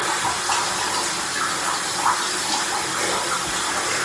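Running water, a steady hiss.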